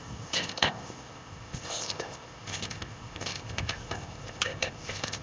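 Ratchet wrench with a hex bit socket clicking in short, irregular bursts while running in a brake rotor's locator screw.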